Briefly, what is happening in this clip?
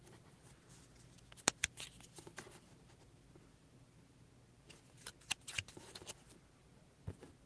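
Paper raffle tickets being handled by fingers, picked up, flipped over and set down on a tabletop: faint scattered light clicks and short paper rustles in several small clusters.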